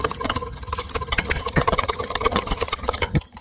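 Wire whisk beating eggs, oil and powdered sugar into cake batter in a bowl: a fast, irregular run of clicks and scrapes as the wires strike the bowl's sides, stopping about three seconds in.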